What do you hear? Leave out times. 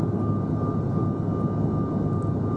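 Cabin noise of a Bombardier CRJ900 climbing out after takeoff: its rear-mounted General Electric CF34 turbofans at climb power and the airflow over the fuselage make a steady, loud rush with a steady high whine on top.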